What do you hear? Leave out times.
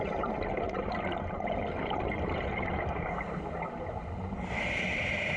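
Scuba diver's regulator breathing heard underwater through a waterproof camera housing: bubbling and gurgling water noise.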